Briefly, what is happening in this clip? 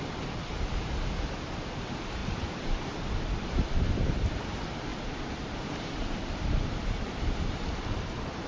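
Steady rush of fast-flowing river water below a dam.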